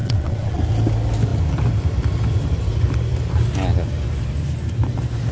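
Steady low hum of a car engine idling, with light knocks and rustling as the carpeted boot-floor board of a Honda Brio is handled and lifted.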